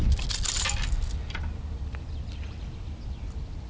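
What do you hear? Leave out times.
Wind rumbling on the microphone.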